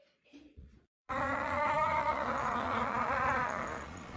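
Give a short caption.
A few faint knocks.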